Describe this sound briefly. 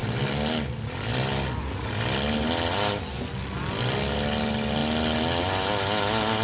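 Compact demolition derby car's engine revving up and down hard, heard from inside the cabin, with frequent knocks and bangs from the car's body.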